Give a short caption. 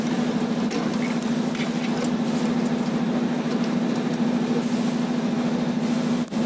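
Steady low drone with a hiss over it, dipping briefly a few times.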